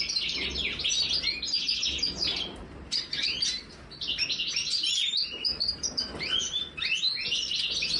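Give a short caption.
European goldfinches of the large 'major' form twittering and chirping: a dense run of quick, high notes from several birds.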